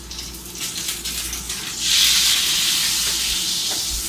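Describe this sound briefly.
Melted margarine sizzling in a hot pan just out of a 425°F oven.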